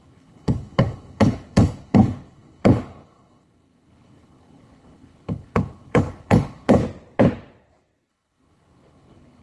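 Hammer driving nails into wood: two runs of about six sharp blows, a few seconds apart.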